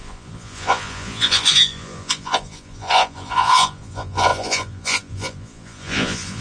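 Metal screw band being twisted onto a small glass canning jar, rasping on the glass threads, with scattered clicks and clinks of lids and glass. A sharp clink stands out about three and a half seconds in.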